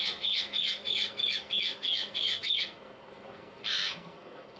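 Indian ringneck parakeet calling: a rapid series of about nine harsh, high calls at about three a second, then a single call about a second later.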